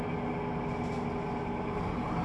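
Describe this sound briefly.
Solaris Urbino 18 III articulated bus, its DAF engine and Voith gearbox running under way.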